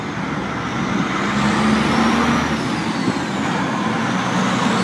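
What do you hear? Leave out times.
Street traffic with a heavy vehicle's engine running steadily and a faint high whine rising and falling.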